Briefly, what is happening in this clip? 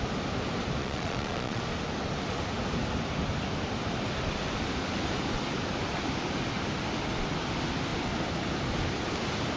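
Fast river water rushing at a dam: a steady, even rush with no breaks.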